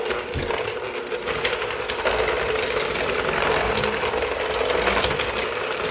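Electric hand mixer running steadily, its beaters churning thick cookie dough of creamed butter, sugar and eggs. A steady motor whine with a continuous rattle of the beaters against a stainless steel bowl.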